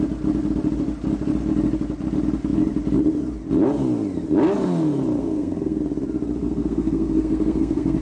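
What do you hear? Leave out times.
Honda CBR600F2's inline-four engine idling steadily through a homemade stainless steel exhaust muffler. Late on, one quick blip of the throttle makes the note rise and fall back to idle.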